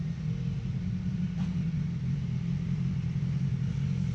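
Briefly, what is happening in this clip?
Kawasaki motorcycle engine running at low speed, a steady low drone that grows gradually louder.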